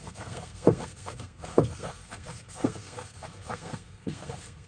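A cloth wiping a damp fridge box's inner wall dry around a screw hole: a steady rubbing hiss with a louder stroke about once a second, dying away shortly before the end.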